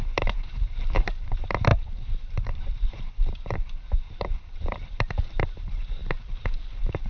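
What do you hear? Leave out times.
Mountain bike rolling over a rough dirt and rock trail: a dense run of sharp clicks and rattles from the bike jolting over the ground, over a steady low rumble of wind buffeting the camera microphone.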